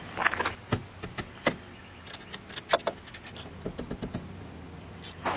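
Scattered light metallic clicks and clinks of a small socket and ratchet being fitted to and worked on the rear brake caliper's bolts.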